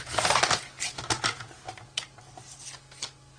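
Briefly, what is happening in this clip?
Paper trimmer cutting a strip of cardstock.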